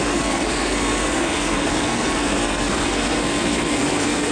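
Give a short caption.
Optical fibre cable production line machinery running.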